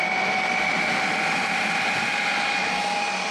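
Food processor motor running steadily, puréeing hot boiled sweet potato and carrot, with a steady whine over the churning noise.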